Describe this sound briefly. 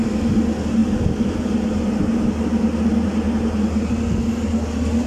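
Steady electrical hum and drone from a tower crane's control cabinet and running drive.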